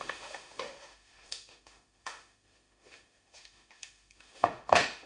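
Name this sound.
wrapping paper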